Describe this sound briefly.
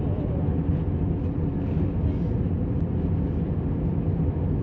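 Steady low cabin noise of an Airbus A321 in cruise flight: jet engine and airflow noise heard from a window seat over the wing.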